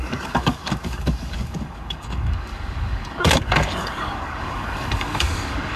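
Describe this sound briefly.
Plastic door-sill trim panel on a Toyota 4Runner being pulled up by hand, its retaining clips snapping loose in a series of sharp clicks.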